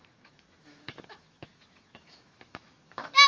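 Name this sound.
child voice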